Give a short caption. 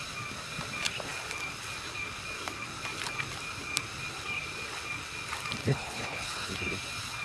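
A steady, pulsing chorus of frogs, with occasional soft clicks and splashes as hands work in shallow muddy water.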